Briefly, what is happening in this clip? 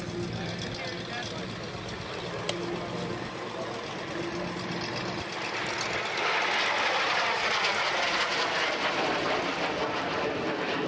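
Learjet's twin jet engines roaring during a low aerobatic pass.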